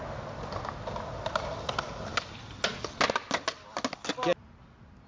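Skateboard wheels rolling on pavement with a run of sharp board clacks, cut off abruptly about four and a half seconds in. Faint outdoor background noise follows.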